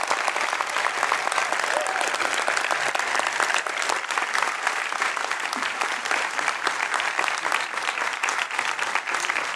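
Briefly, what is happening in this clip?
Large audience applauding steadily: dense clapping from many hands.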